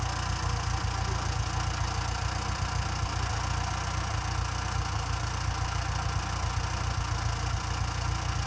Sound effects > Vehicles
Fiat 600 MOTOR FRONT
Front POV of a engine from a Fiat 600. Recorded with: Sound Devices Mix-Pre 6-II, Sennheiser MKH 416.
engine, front, motor, start, starting